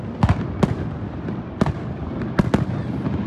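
Fireworks display shells bursting overhead: about nine sharp bangs in irregular succession, some coming in close pairs, over a steady background hiss.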